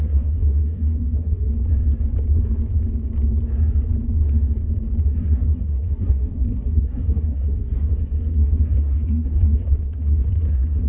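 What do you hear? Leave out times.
Mountain bike rolling along a hard dirt forest road, heard as a steady low rumble of tyres and frame vibration picked up by a camera mounted on the bike.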